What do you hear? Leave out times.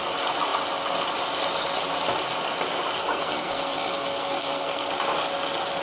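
Boiled taro root slices sizzling and bubbling steadily as they deep-fry in hot oil in a pan. A few sharp knocks sound over the sizzle.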